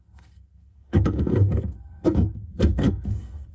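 Dull knocks and scraping from hands working on the chrome drain tailpiece and pop-up pivot rod under a sink. After about a second of quiet comes a cluster of heavy knocks and rubbing, then three sharper knocks.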